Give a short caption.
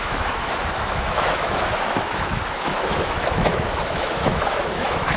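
Fast whitewater river current rushing and splashing around a canoe's bow, with wind buffeting the microphone in a low rumble.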